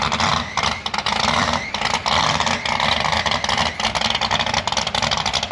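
A vehicle engine running loud and hard, with a fast, rough pulsing.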